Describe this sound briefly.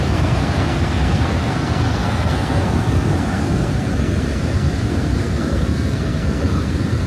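The Rhine Falls waterfall: a steady, even rush of heavy falling water, strongest in the low range.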